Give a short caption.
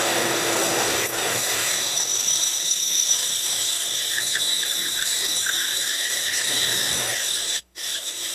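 Bandsaw running and cutting through a thick laminated block of maple and poplar, a steady machine noise with a steady hum.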